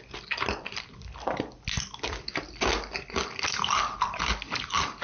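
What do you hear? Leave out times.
A person biting and chewing honey-glazed fried chicken, a steady stream of crackling crunches from the crisp crust.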